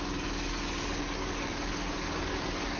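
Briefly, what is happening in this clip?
A fire truck's engine running steadily close by: a continuous, even drone.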